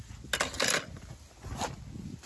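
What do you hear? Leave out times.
Small hollow plastic ball-pit balls clattering and rustling against each other as a hand rummages through them.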